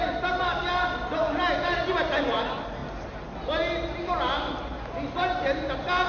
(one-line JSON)
{"title": "Taipei, Taiwan - Protests", "date": "2012-03-08 11:15:00", "description": "Protests, Rode NT4+Zoom H4n", "latitude": "25.04", "longitude": "121.52", "altitude": "11", "timezone": "Asia/Taipei"}